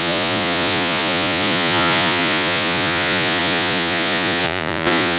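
Steady hiss, with two brief knocks: one at the start and one about four seconds in.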